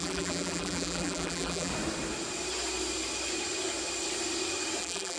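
Steady rush of running water pouring into an open-air hot-spring bath, with a faint steady hum underneath.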